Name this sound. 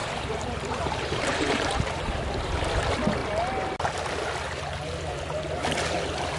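waves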